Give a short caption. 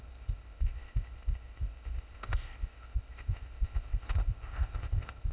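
Nukeproof Mega downhill mountain bike riding fast over rough trail: a dense, irregular run of low thumps and knocks as the bike and camera jolt over the ground.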